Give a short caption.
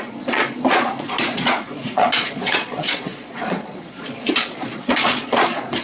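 A golden retriever's claws and paws scrabbling and tapping on a doormat and wooden floor as it paws at a lemon: a quick, uneven run of scratches and taps.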